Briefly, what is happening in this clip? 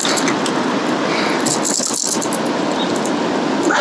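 Mountain stream water rushing steadily.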